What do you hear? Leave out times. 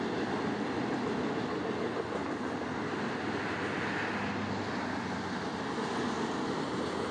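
Autorack cars of a Canadian National manifest freight train rolling by: a steady, loud rumble of steel wheels on rail.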